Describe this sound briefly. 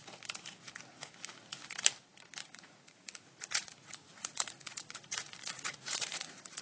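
Clear plastic packaging bag crinkling and crackling as it is handled and a printed card is slid in, in irregular bursts.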